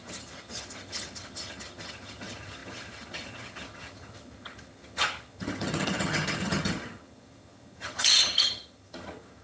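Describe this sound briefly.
Bristle brush scrubbing oil paint on a stretched canvas in quick short criss-cross strokes, a faint rapid rubbing as the wet sky colours are blended.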